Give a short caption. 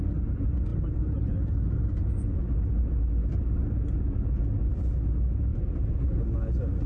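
Steady, loud low rumble of a moving car heard from inside the cabin: engine and road noise.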